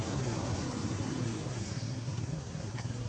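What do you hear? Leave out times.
A low, steady mechanical rumble that slowly fades away, with a few faint, short, high chirps here and there.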